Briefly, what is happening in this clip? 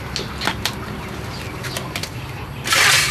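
Hens clucking close by, mixed with the clatter and scrape of a metal tray being handled and set down on a wooden table.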